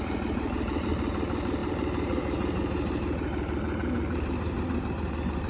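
Fiat 55-90 tractor's four-cylinder diesel engine idling steadily with a fast, even diesel clatter.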